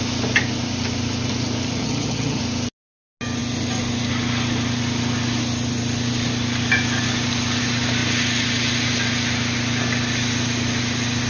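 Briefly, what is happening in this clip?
Steak sizzling steadily in a hot cast iron skillet over a steady low hum, with a couple of sharp clicks.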